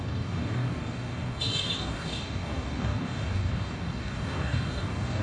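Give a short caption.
Steady low background rumble.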